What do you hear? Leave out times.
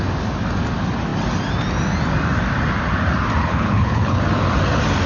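Road traffic driving past.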